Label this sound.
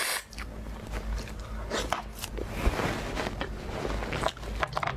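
whipped cream can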